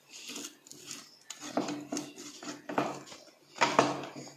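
A silicone spatula scraping and knocking against the sides of a pot as a thick fudge mixture is stirred, in irregular strokes. The loudest knock comes near the end.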